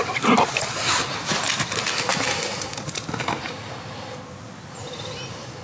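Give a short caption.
A Belgian Malinois panting hard in three spells, with quick sharp clicks and scuffs of its paws on paving stones as it runs after a ball and back.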